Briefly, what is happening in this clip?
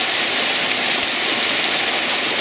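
Small stream cascading over rocks in little waterfalls: a steady rush of water.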